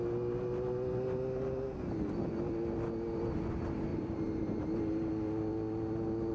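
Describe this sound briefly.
Honda VFR400 NC30's V4 engine running steadily under way.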